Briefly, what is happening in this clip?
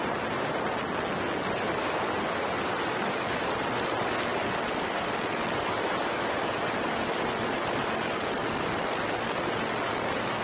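Wind rushing over the microphone of a camera mounted on a flying RC P-51 Mustang model, with the steady hum of the model's motor and propeller underneath.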